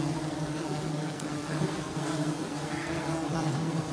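A swarm of biting midges buzzing close around the microphone: a steady, low, many-winged drone.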